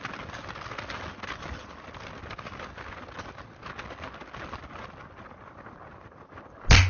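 Gale-force wind gusting and buffeting the microphone, then a single loud, sudden bang about six and a half seconds in.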